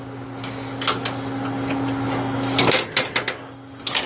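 A steel rod clinking and tapping against a steel lawn-tractor frame as it is held in place. There is one sharp click just before three seconds in, followed by a few lighter ticks, over a steady low hum.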